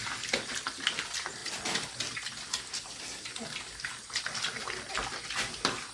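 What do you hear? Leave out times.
A group of young pigs eating at a trough: a dense, steady run of chewing smacks and slurps, with a few grunts.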